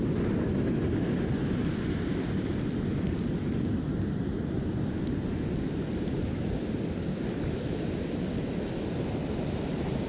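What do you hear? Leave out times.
Steady low rumble of wind buffeting the microphone over the wash of breaking ocean surf on a sandy beach.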